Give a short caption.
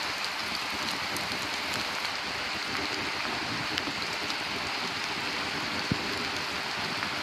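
Steady rushing of a flooded creek running high and fast after heavy rain, an even, unbroken hiss of water.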